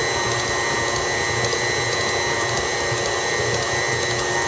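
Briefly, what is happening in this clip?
Electric stand mixer running steadily as its beater mixes thick cake batter in a steel bowl.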